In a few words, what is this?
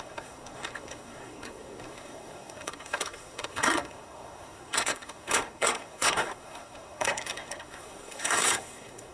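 wooden boards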